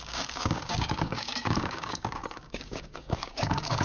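Small metal odds and ends, buttons and little hardware bits, rattling and clinking as they are shaken and tipped out of a metal can onto a plastic tub lid.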